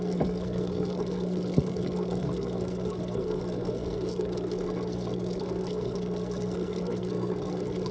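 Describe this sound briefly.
Aquarium filter running: a steady trickle of water falling back into the tank over a low electric hum.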